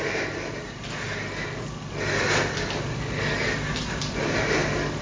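A woman breathing hard and fast from exertion during quick cardio reps, in repeated audible puffs.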